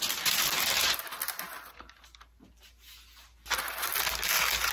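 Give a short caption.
Baking paper rustling, crinkling and tearing in bursts as it is handled and pressed into a plastic dehydrator tray.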